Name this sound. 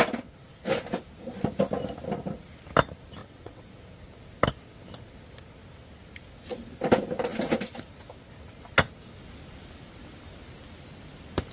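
knocks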